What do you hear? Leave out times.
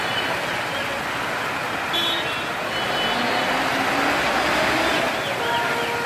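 Road traffic and a backhoe loader's engine running on a flooded street, a steady wash of engine and tyre noise, with short high beeps now and then.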